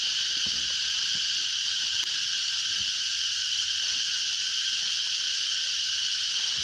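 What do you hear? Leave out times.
A dense, steady, high-pitched chorus of insects.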